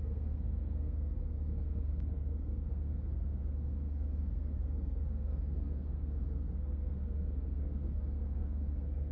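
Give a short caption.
Steady low rumble of a car driving at speed.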